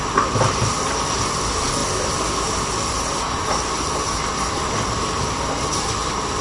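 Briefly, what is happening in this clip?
Steady hiss from a pot of soup heating on the stove.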